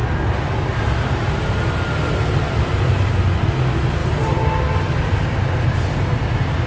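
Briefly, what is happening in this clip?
Steady low rumble of street traffic, with a few faint short toots now and then.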